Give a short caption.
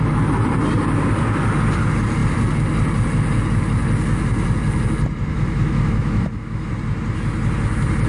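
ALCO diesel locomotive's engine running steadily as the locomotive moves slowly on a switching move.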